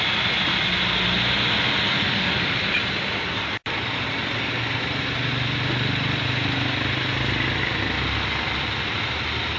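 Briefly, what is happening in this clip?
Third-generation Honda CR-V engine idling steadily with the hood open, while the cooling system is bled of air through a funnel on the newly replaced radiator.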